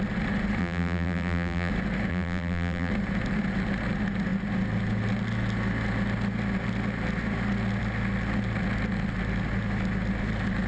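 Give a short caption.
John Deere D140 lawn tractor engine running steadily at working speed while its snow blower attachment throws snow.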